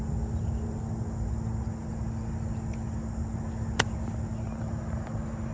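A golf club striking the ball once: a single sharp click about four seconds in, over a steady outdoor background with a steady high hum and a few faint chirps.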